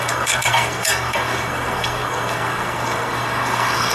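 A few small metallic clicks and clinks in the first second and a half, the loudest just after one second: a hand tool gripping and twisting a thin aluminum flat-bar bracket. Afterwards only a faint steady low hum remains.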